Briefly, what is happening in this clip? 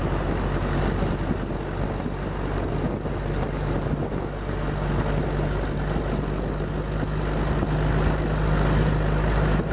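WWII Jeep's four-cylinder flathead engine running steadily as the Jeep drives along a road, heard close up with wind and road noise rushing over the microphone.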